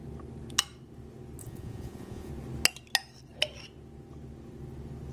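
A metal spoon clinking against glass: four short, sharp clinks with a brief ring, one about a second in and three close together around three seconds in.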